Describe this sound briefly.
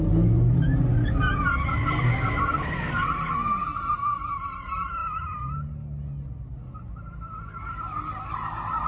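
Car spinning donuts: engine revving hard under load while the tires squeal in long wavering screeches.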